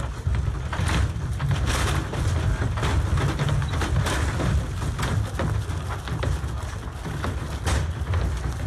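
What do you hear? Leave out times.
Caspian mares' hooves knocking and thumping on the floor of a stock trailer as the horses unload, over a steady low rumble.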